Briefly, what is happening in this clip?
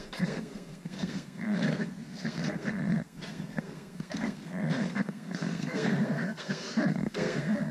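Footsteps crunching in packed snow in a steady walking rhythm, with trekking poles planting, and the hiker's breathing close to the microphone.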